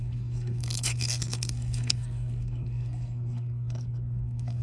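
Thin plastic film wrap being peeled and torn off a plastic Mini Brands capsule ball, with a tearing rasp about a second in, then a few lighter scratches and crinkles. A steady low hum sits underneath.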